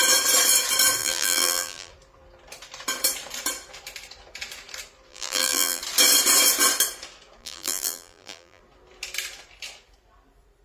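Dry kibble rattling and clinking against a stainless steel pet-feeder bowl, in about five short bursts of a second or two with pauses between.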